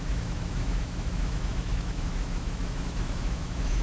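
Steady hiss with a low hum under it, with no distinct event: background room and recording noise.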